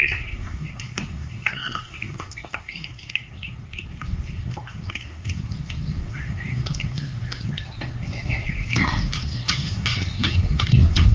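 Several cats eating wet food from bowls: a scatter of small wet chewing and lapping clicks, busier in the second half, with a few heavier knocks near the end as more food is spooned into a bowl.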